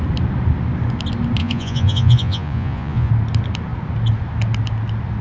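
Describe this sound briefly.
Bursts of rapid, high clicking chirps from a small animal, repeated several times, over a low steady hum.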